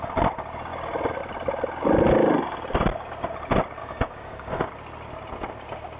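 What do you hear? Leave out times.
Triumph Tiger 1200's three-cylinder engine running low and quiet as the motorcycle rolls slowly over bumpy grass.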